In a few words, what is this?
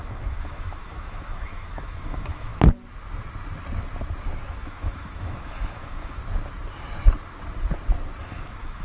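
footsteps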